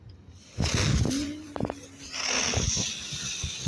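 Ground fireworks lighting and spraying sparks: a sudden loud hiss about a second in, a few sharp crackles, then a steady high fizzing hiss.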